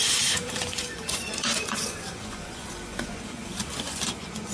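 Kitchen handling sounds while poha is measured out. A crinkly plastic-packet rustle dies away in the first moment, then there is one sharp click about one and a half seconds in and a few lighter taps.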